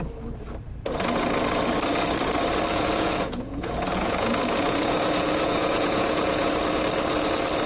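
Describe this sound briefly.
Bernina sewing machine stitching straight quilting lines through a batting-backed fabric panel.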